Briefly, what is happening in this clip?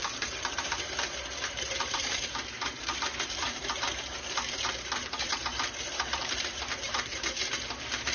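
Coin-counting machine running, its spinning disc sending coins out into a perforated metal tray in a steady, rapid clatter of clinking coins.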